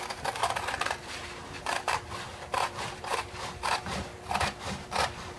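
Scissors cutting through cotton photo fabric backed with wax paper: a series of quiet, short snips, roughly one every half second to second, as the blades work along a straight line.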